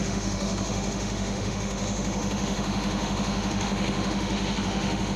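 Mercedes-Benz Atego garbage truck's diesel engine running steadily with an even, rapid pulse, its speed unchanged throughout.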